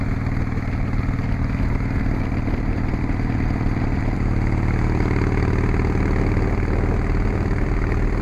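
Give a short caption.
Harley-Davidson V-twin motorcycle engine running steadily under way, with wind rushing over the bike-mounted microphone.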